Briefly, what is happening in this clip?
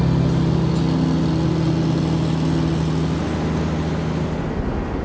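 Car engine running with road and tyre noise, heard from inside the cabin while driving.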